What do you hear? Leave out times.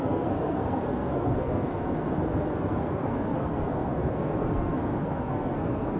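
Steady rush of river water flowing over rocks, an even hiss with a low rumble beneath.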